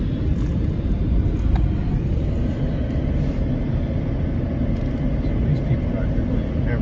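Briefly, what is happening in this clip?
Steady low rumble of a vehicle driving on a dirt road, heard from inside the cabin: engine and tyre noise.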